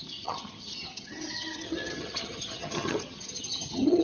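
Pigeons cooing softly at a feeding flock, growing louder near the end, with faint clicks.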